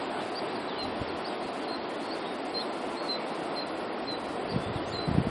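Outdoor hillside ambience: a steady hiss with a short high chirp repeating about twice a second. A few low thumps come about four and a half seconds in.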